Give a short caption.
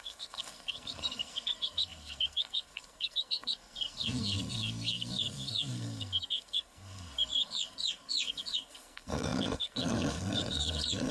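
Small birds chirping rapidly and continuously, with low drawn-out calls coming and going underneath.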